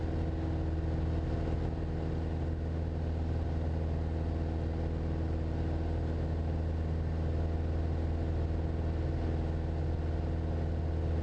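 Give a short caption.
Piper Archer II's four-cylinder Lycoming engine and propeller at takeoff power, running steady and loud in the cabin through the takeoff roll, liftoff and initial climb.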